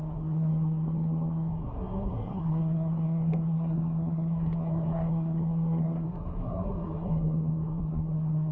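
Subaru BRZ's flat-four engine droning steadily under load from inside the cabin, the note dipping briefly a few times, over tyre and rain noise on a wet road.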